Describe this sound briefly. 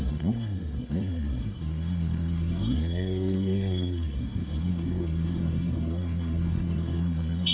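Honda CBR650 sportbike's inline-four engine under throttle in slow traffic.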